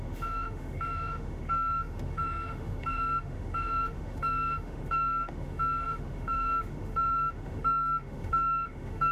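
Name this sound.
reversing alarm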